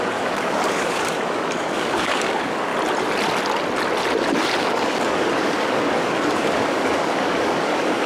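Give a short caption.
Fast-flowing floodwater rushing over a flooded road causeway, a steady rush of water.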